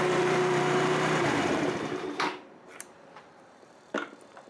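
Genuine Buddy 125 scooter's stock single-cylinder four-stroke engine idling, echoing in the garage, then switched off about one and a half seconds in and winding down to a stop. A few sharp clicks follow.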